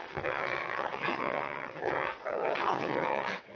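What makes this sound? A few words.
dog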